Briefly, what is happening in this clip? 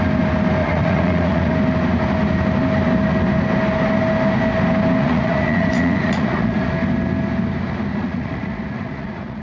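Cabin noise of an E6-series Shinkansen car running at speed: a steady low rumble with a faint whine that rises slightly in pitch.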